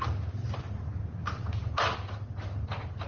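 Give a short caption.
Clicks and knocks of hands tightening the cover screws on a BLDC ceiling fan's metal motor housing.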